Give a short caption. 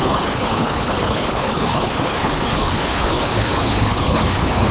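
Electric trams on street track: one pulls away from the stop with a rolling rumble.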